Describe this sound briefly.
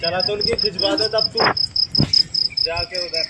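Crickets chirping in a steady, rapid, even pulse of high notes.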